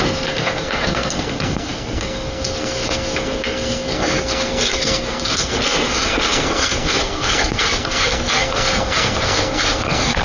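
Seat post being twisted back and forth and drawn out of a steel bicycle frame's seat tube, metal rubbing on metal in a quick run of short scraping strokes; the joint has had a shot of WD-40 and the post is coming free.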